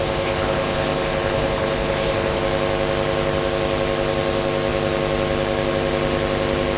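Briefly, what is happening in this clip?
Steady hum of several fixed tones over an even hiss, unchanging throughout, with no rise or fall in pitch or level.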